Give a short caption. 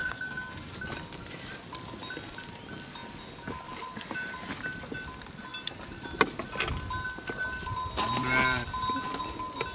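Sheep bleating now and then.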